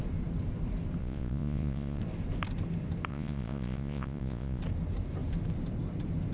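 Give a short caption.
Steady low road and engine rumble heard inside a Dodge car's cabin while driving on a snow-covered road, with scattered light ticks.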